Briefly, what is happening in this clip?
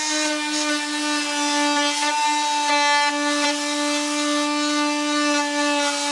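Fein MultiMaster oscillating tool with a 100-grit sanding pad, sanding glue out of the inside corner of a drawer: a steady high-pitched hum whose pitch wavers slightly.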